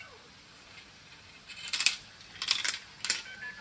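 Hard plastic marble-run track pieces clicking and clattering against each other as a small child handles them, in a few short clatters in the second half.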